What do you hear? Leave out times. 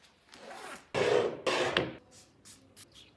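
Zipper on a fabric backpack being pulled, with a few small clicks and rustles of handling.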